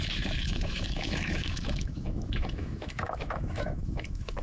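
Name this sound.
pouring liquid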